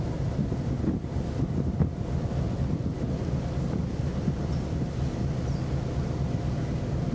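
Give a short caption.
Wind buffeting the microphone on the open deck of the ferry MV Armorique under way, over a steady machinery hum from the ship and the rush of its churning wake.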